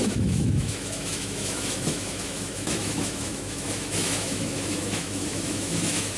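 Thick plastic wrapping on a vacuum-packed foam mattress being handled as the mattress is moved, with a low thump in the first second and a single sharp click about three seconds in, then faint rustling.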